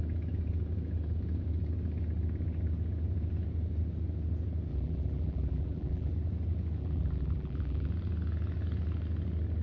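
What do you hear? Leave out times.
A boat's engine running steadily at constant speed, a deep even rumble close by.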